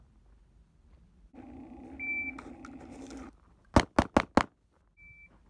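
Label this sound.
handgun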